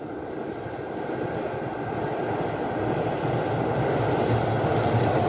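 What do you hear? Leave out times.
Kintetsu electric train crossing a steel girder bridge.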